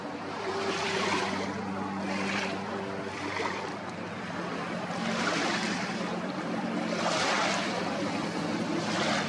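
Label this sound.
waves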